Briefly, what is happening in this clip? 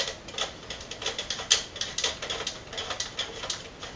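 Plastic parts of an M41K1 spring airsoft rifle clicking and rattling as the silencer is worked back onto the barrel, with irregular sharp clicks throughout.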